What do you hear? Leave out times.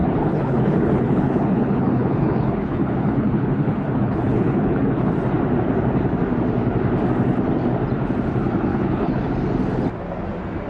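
Military helicopters passing overhead in formation.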